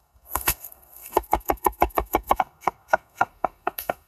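A chef's knife chopping on a wooden cutting board. Two strokes come near the start, then a fast run of chops about a second in, slowing to a steadier, slower beat in the second half.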